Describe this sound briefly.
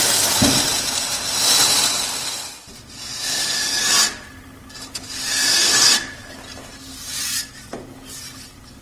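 A blade scraping across the face of freshly applied brownstone reproduction mortar on a wall.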